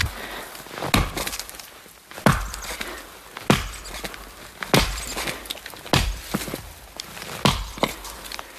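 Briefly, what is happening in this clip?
Axe chopping into felled green pine.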